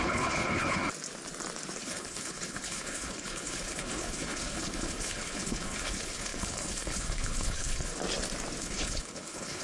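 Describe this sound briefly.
A pot bubbling at the boil over a gas camping stove, with the burner's steady hiss.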